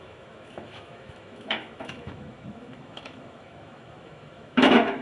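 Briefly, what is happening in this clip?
Kitchen handling knocks.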